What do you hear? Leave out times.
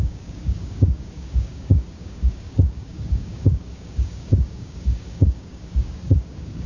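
Heart sounds heard through a stethoscope at the fourth left sternal border.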